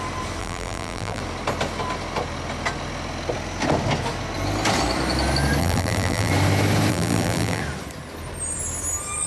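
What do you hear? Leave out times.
Side-loader garbage truck at work.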